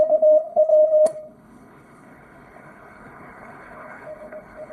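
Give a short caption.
Morse code (CW) signal received on an Icom IC-R71E shortwave receiver on the 20 m band, heard as a loud keyed tone of dots and dashes with band hiss behind it. Four sharp clicks come as the Daiwa AF-606K audio filter is switched.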